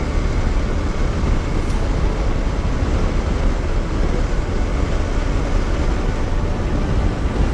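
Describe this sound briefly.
Hero Xpulse 200's single-cylinder engine running at a steady cruising speed, under heavy wind rush buffeting the microphone.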